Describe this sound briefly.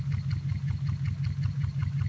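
Model Stirling hot air engine running steadily, with a low, evenly pulsing hum and a fast, regular ticking from its moving linkages.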